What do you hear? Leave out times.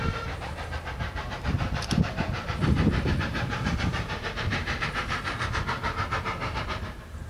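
Austerity 0-6-0 saddle tank steam locomotive drawing its train slowly toward the listener, with irregular low rumbles and thumps.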